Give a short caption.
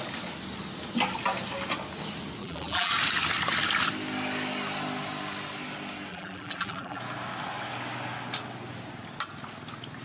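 Water splashing and pouring in an aluminium basin as vegetables are washed by hand.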